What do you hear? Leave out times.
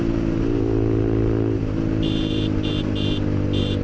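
TVS Apache RTR 200 4V's single-cylinder engine running through a full-system aftermarket exhaust while riding, its note rising and falling slowly with the throttle.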